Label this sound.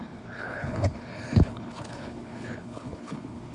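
knock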